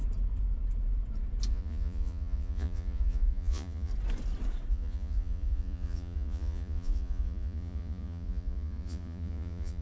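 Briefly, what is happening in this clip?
A car driving, heard from inside the cabin: a steady low rumble of road and engine, with scattered light clicks and rattles.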